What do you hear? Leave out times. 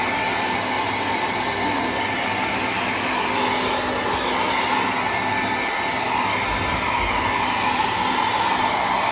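Handheld electric hair dryer running steadily.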